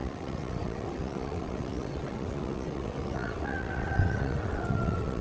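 Distant Boeing 737 jet engines rumbling low as the airliner rolls down the runway. A rooster crows once for over a second, about halfway through, and small birds chirp faintly.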